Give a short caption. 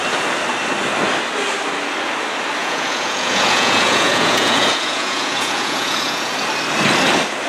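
Double-stack intermodal container train passing at speed: a steady rush of steel wheels on rail from the well cars.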